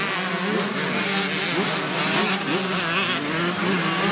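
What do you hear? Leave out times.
Several dirt-bike engines running and revving together, their pitches repeatedly rising and falling over a steadier low drone.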